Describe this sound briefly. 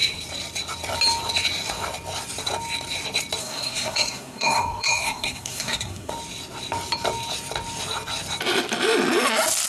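Sugar caramelizing in a clay pot, stirred with chopsticks that click lightly against the pot.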